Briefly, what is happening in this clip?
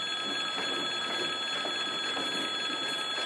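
Level-crossing warning bell ringing on without a break while a passenger train's coaches roll past, wheels clattering over the rails.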